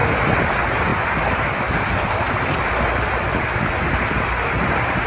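Steady rushing noise of water and wind from a boat under way on a lake, with wind buffeting the microphone.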